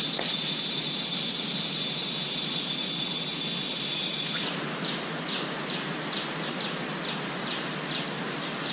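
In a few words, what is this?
insects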